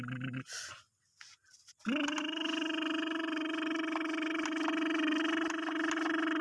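A person's voice making engine noises for a toy truck: a wobbling hum that slides down in pitch, a brief break, then a long steady held drone from about two seconds in.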